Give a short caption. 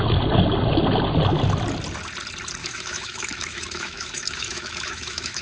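Shallow creek babbling over rocks.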